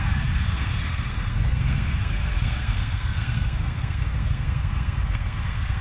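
A big touring motorcycle's V-twin engine idling at a standstill, a steady low, uneven beat, with other motorcycles idling nearby.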